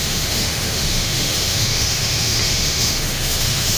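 Steady background hiss with a low rumble underneath, even throughout, with no distinct events.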